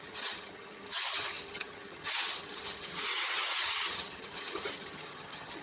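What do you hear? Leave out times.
Thin plastic shopping bag rustling and crinkling, with a kitten playing inside it. It comes in about four short bursts.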